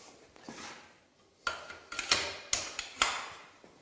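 Aluminium scaffold tubes knocking and clinking as a diagonal bracing bar is fitted onto the ladder frame and fastened with its lever clamps. The sound is a few sharp metallic knocks in the second half.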